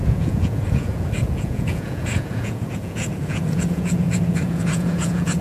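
Footsteps crunching through dry, dead grass: short scratchy steps, a few a second, over a low rumble of wind on the microphone. From about three and a half seconds in, a steady low hum comes in underneath.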